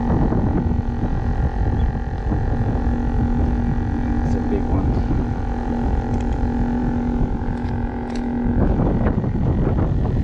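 A steady engine drone with a held hum, under wind noise on the microphone. The hum stops about eight and a half seconds in, and the sound cuts off abruptly near the end.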